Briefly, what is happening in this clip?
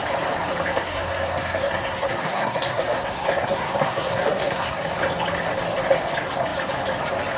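Steady rushing of running water throughout.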